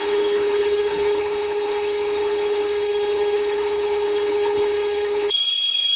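Milwaukee M18 cordless drill running steadily at speed, its twist bit cutting a hole through sheet steel, with a steady motor whine and a thin high squeal from the bit. About five seconds in, the motor note cuts out abruptly, leaving only the high squeal.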